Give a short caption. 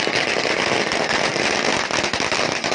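A string of firecrackers going off in a rapid, continuous crackle of sharp pops.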